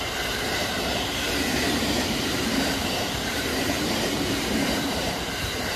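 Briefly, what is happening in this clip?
Long container freight train passing at speed: a steady rumble with wheels clacking over the rail joints.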